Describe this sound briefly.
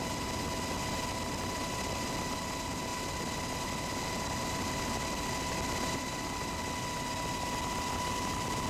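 UH-60 Black Hawk helicopter in level flight, heard from inside the cabin: the steady rush of its twin turboshaft engines and rotor, with a constant high whine over it.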